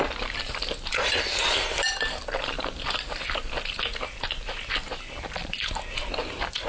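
Close-miked chewing of spicy instant noodles, with many small wet clicks and smacks. Near the end comes a longer, loud slurp as a mouthful of noodles is sucked in.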